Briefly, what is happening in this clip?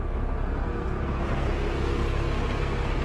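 Heavy truck's diesel engine idling with a steady hum.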